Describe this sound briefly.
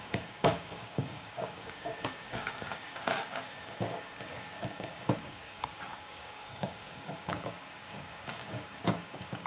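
Plastic K'nex rods and connectors being handled and snapped together: irregular small clicks and taps, a few sharper than the rest, as pieces are fitted and set down on a wooden table.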